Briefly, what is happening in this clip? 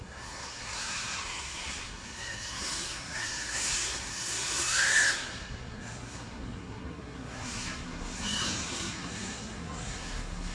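GEPRC CineLog35 ducted FPV drone flying, its propeller whine rising and falling in pitch as the throttle changes.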